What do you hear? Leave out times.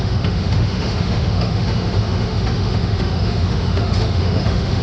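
An engine running steadily with a low, even hum under a constant hiss.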